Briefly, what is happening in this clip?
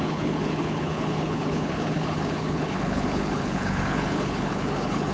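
JCB 3DX backhoe loader's diesel engine running steadily while the backhoe arm works.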